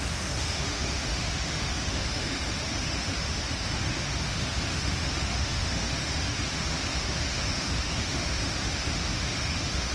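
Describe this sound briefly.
Large waterfall: a steady rush of water falling into a river gorge.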